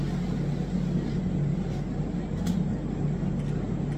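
Steady low hum of background machinery or traffic, with a faint click about two and a half seconds in.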